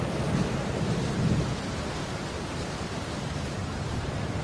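Steady, even rushing noise with a low rumble underneath, like rain with thunder.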